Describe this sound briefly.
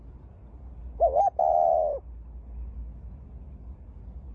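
Dove cooing.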